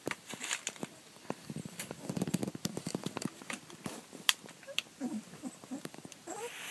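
Litter of 25-day-old rough collie puppies moving about on a fleece blanket: a faint, scattered patter of small taps and scuffs with rustling, busiest around two and a half seconds in. A few short, faint squeaks come in the last couple of seconds.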